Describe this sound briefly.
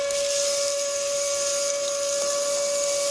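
Small electric motor whining at a steady high speed.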